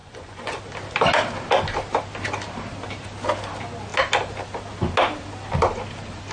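Irregular light plastic clicks and taps as an optical cable's plug is worked into the optical input of a Sony HT-G700 soundbar, over a faint low steady hum.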